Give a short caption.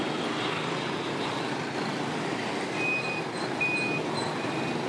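Dense city traffic at a busy intersection, mostly motorbikes and scooters with some cars running past without a break.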